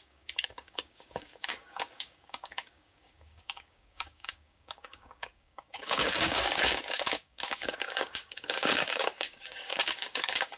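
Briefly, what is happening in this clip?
Clear plastic bags holding grey plastic model-kit sprues crinkling as they are handled, in a series of bursts with short quiet gaps between.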